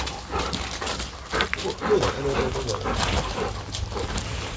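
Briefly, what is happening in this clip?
Golden retriever's breathing and small vocal noises close to the microphone, over scattered clicks and crunches on gravel.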